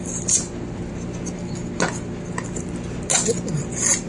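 Sealing tape being peeled off the lid seam of a metal tin, making a few short, sharp crackles and ticks over a faint steady hum.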